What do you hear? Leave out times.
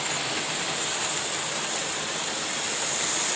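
Märklin model trains running on the layout's track.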